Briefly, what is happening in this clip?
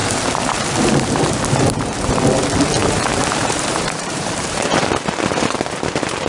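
Hail and rain hitting a tent, a dense run of sharp ticks over a steady hiss.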